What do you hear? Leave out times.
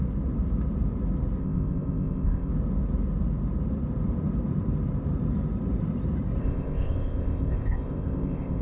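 Airbus A320 jet engines at takeoff thrust, heard from inside the cabin during the takeoff roll: a loud, steady rumble with faint steady whines on top.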